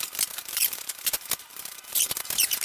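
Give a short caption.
Bar clamps being fitted around a glued door panel: a quick, irregular run of light clicks and taps.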